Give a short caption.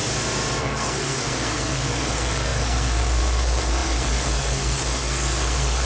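Drum floor sander making a coarse 60-grit first cut across a maple floor, together with a dust-containment vacuum running. Loud and steady.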